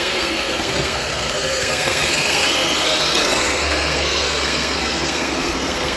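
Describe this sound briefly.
H0 scale model train running on the layout: a steady rail-vehicle running sound.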